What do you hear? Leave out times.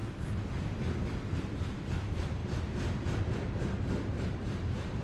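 Freight train of covered garbage gondola cars rolling past at steady speed: a continuous rumble of steel wheels on rail.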